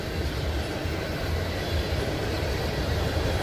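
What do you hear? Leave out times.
CN mixed freight train of tank cars, covered hoppers and boxcars rolling past close by: a loud, steady rumble of the cars' steel wheels running over the rails.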